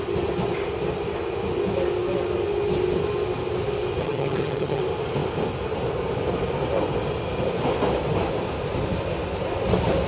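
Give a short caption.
Osaka Municipal Subway Midosuji Line 21 series train running, heard from inside the car.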